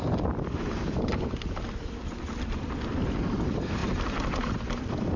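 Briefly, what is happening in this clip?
Wind rushing over the microphone while a Santa Cruz Megatower carbon full-suspension mountain bike rolls fast down a dirt trail, its frame and parts rattling with many small quick knocks over the bumps.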